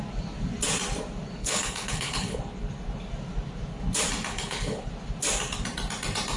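Pulsed laser of a 200W mold laser welding machine firing on the welding wire and steel, heard as four bursts of rapid ticking, each a fraction of a second to about a second long. A steady low hum runs underneath.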